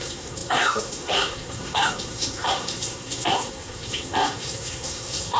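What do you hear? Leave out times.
A man coughing again and again in short fits from a bug in his throat, over the steady hiss of a running shower.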